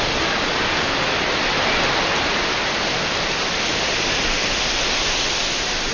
Hunting Island, SC, USA - Hunting Island South Beach
Gentle ocean surf on Hunting Island State Park's south beach. The wind and currents were calmer than usual on this day. People can be heard walking past the rig, and sounds from behind the recorder can be heard.
[Tascam Dr-100mkiii & Primo EM-272 omni mics]
South Carolina, United States, December 2021